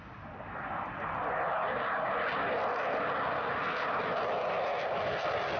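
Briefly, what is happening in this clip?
Dassault Rafale C fighter's twin M88 turbofan jet engines at display power.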